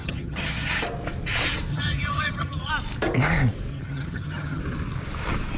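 Wind rumbling on an action camera's microphone as a dirt jump bike rolls over packed dirt, with short breathy bursts and a brief grunt-like breath about two-thirds of the way in.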